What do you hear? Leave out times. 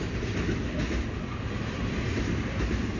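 Freight cars carrying trash containers rolling past on steel wheels: a steady heavy rumble on the rails, with irregular clicks and clacks as the wheels pass over the track.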